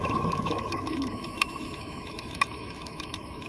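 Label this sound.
diver bubbles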